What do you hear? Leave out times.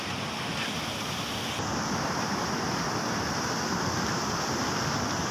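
Fast mountain stream rushing over boulders.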